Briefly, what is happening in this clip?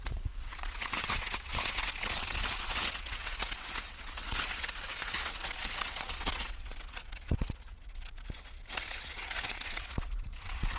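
Dry corn leaves and husks rustling and crackling in an irregular run as someone pushes through rows of mature, dried-down corn plants, the leaves brushing close past the microphone, with scattered sharp snaps.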